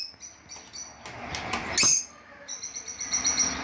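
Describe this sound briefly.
Fischer's lovebirds calling: rapid, shrill, high-pitched chirps.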